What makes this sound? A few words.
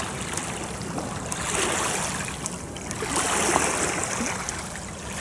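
water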